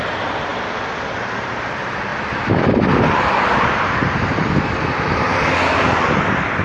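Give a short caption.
Road traffic on a multi-lane road.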